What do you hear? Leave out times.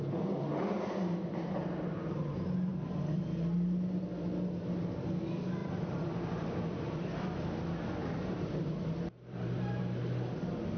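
Several car engines running at low speed in a slow-moving queue through a road tunnel.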